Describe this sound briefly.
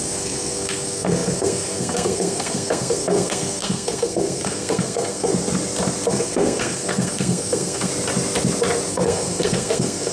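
Buckwheat soba dough being kneaded by hand in a kneading bowl, in chrysanthemum kneading (kiku-neri).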